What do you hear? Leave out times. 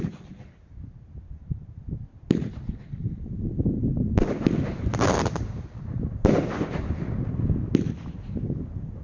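A 19-shot consumer firework barrage cake firing.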